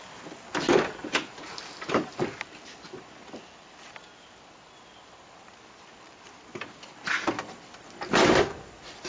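1989 Chevrolet Caprice car door: a few light latch and handle clicks, then one loud thud near the end as the door is pushed shut. The fresh weather-stripping molding keeps the door from shutting fully.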